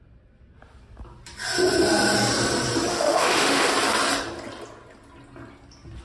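Commercial toilet with a chrome flushometer valve flushing. A loud rush of water starts suddenly about one and a half seconds in, holds for about three seconds, then dies away.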